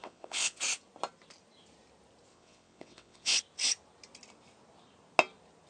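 Aerosol brake cleaner sprayed in short hissing bursts, three pairs of quick sprays a few seconds apart, with light clicks and clinks of metal parts in between.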